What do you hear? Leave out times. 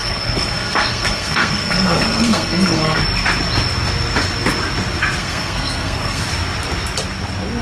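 Kitchen handling sounds.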